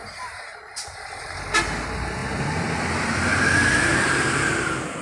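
A motorcycle passing close by, its engine swelling to a peak about three and a half seconds in and then fading, over the running of a heavy truck's engine. Two sharp clicks sound about a half and one and a half seconds in.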